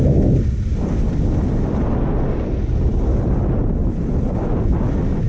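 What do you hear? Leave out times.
Wind buffeting a GoPro Hero5 Black's microphone while skiing downhill at about 25–30 km/h: a loud, steady low rumble. The hiss of skis sliding on packed snow comes and goes over it.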